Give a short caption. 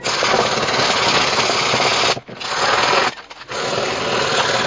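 Sandpaper rubbed by hand over the painted metal body and the blade of a small carpenter's hand plane, stripping old paint and rust before repainting. The rasping strokes come in runs broken by short pauses, with a few sharp clicks.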